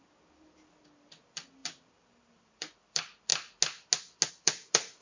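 Small hammer tapping brads into a wooden glazing bead around the glass of a cabinet door. Two light taps come about one and a half seconds in, then a steady run of sharp taps, about three a second, that grows louder.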